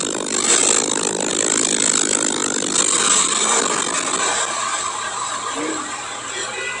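Cabin noise of a 2021 Porsche 911 Carrera 4S (992) at speed on a rain-soaked track: a loud hiss of tyre spray and road noise over the twin-turbo flat-six, cutting in suddenly at the start and easing off gradually as the car slows for a corner.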